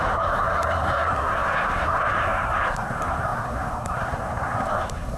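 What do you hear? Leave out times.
Radio-controlled model airplane flying high overhead.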